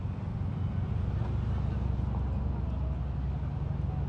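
Steady low rumble of city street traffic, with no single event standing out.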